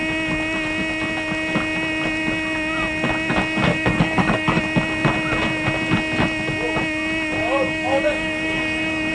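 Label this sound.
alarm buzzer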